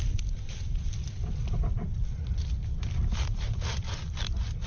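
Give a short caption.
Ivy vines and leaves rustling, crackling and snapping as gloved hands pull and tear them away from a tree trunk.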